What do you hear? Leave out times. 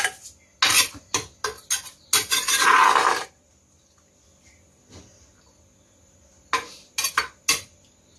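Metal spoon clinking and scraping against ceramic dishes as papaya salad is spooned onto a plate.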